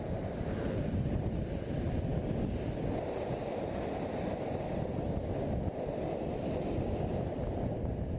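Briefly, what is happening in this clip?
Wind buffeting the microphone of a handheld action camera during a paraglider flight.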